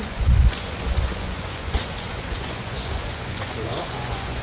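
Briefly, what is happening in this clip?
Walking outdoors with a handheld phone: irregular low thumps of footsteps and handling, with rustle and a few sharp clicks, over open-air background.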